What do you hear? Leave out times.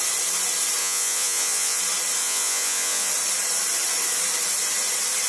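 Sawmill band saw running and ripping long thin wooden planks: a loud, steady, high hiss with a constant thin whine.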